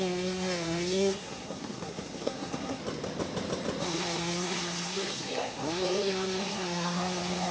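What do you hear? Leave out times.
Two-stroke chainsaw running on a burning house's roof as firefighters cut through it, its engine pitch rising and falling.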